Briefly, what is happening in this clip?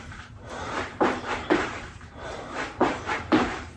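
Feet thudding on a rubber floor mat during squat jacks.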